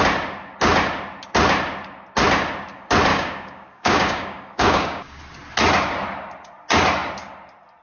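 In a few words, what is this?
handgun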